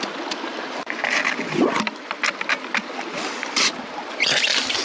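Keene Engineering hand suction gun drawing muddy water and gravel out of a bedrock crevice. It makes a slurping, gurgling noise with many sharp clicks of stones rattling through the tube, and two louder surges of suction, about one and a half and four and a half seconds in.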